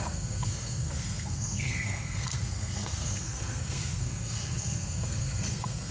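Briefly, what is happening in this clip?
Steady high-pitched drone of insects.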